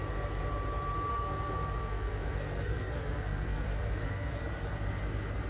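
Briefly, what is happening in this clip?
1960 Constructa K5 Type 63 front-loading washing machine running, its motor and drum giving a steady low hum and rumble with a faint high whine.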